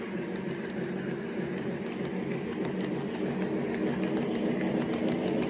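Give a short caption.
Lionel O-gauge model train cars rolling past on three-rail track.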